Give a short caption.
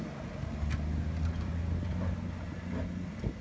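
Land Rover Series 1's four-cylinder engine running as the vehicle drives away, its note fading with distance.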